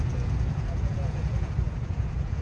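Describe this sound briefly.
Rental go-kart engines idling in a row, a steady low rumble.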